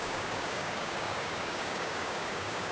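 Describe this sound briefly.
Water of Niagara's Horseshoe Falls rushing over the brink: a steady, unbroken rush that does not change in loudness.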